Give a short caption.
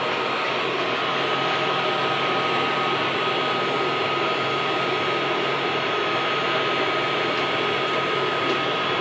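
Electric forge blower running steadily, a constant rushing air noise with a steady whine, forcing air into the forge fire.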